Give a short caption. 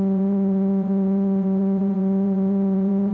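Steady, unchanging electrical buzz with a stack of overtones: hum on the audio line of a videotape transfer while the player shows its blue no-signal screen.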